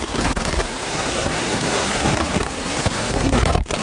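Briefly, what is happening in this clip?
Helicopter cabin noise in flight: a loud, steady rush of rotor, engine and wind noise, cutting out for an instant a few times.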